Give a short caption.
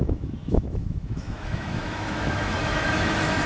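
Diesel locomotive hauling passenger coaches through a station: a steady low engine rumble with occasional faint clicks.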